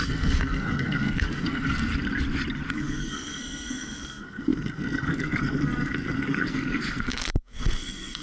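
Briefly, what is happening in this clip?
A scuba diver breathing through a regulator underwater, heard muffled through the camera housing: two inhalations with a hissing whine, and bubbling, gurgling exhalations over a steady low rumble.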